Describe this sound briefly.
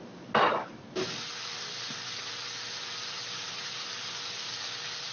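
Chicken frying in olive oil in a pan, a steady sizzle.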